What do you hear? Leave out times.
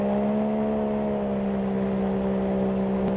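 Outboard jet motor on an aluminum jon boat running steadily at high speed, its engine tone rising slightly a few times as the throttle shifts.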